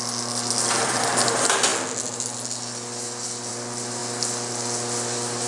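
Electric wire stripping machine (Bluedog BWS-50 SAR) running with a steady motor hum, with about a second of coarse scraping noise starting about half a second in as 14-3 Romex cable is drawn through its rollers and blades and the outer sheath is slit off.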